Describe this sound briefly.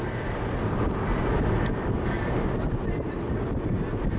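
Steady wind and road noise from a moving car driving through a snowstorm, with wind buffeting the microphone.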